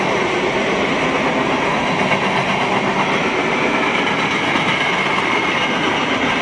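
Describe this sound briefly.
Freight train cars rolling past at speed, a steady continuous noise of steel wheels running on the rails.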